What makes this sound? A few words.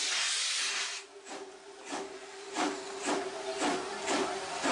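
steam locomotive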